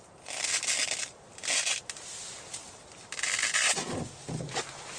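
Fabric rustling and scraping close by, in three short bursts, followed by a couple of dull thuds about four seconds in.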